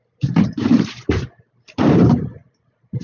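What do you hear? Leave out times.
Rummaging through kitchen cabinets: an irregular run of knocks, thuds and clatter as cabinet doors are opened and shut and things inside are moved about.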